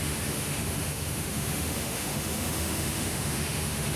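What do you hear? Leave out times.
Steady machinery drone of a fishing trawler, its engine and net-hauling gear running while the trawl net is brought aboard, with a faint steady hum over the din.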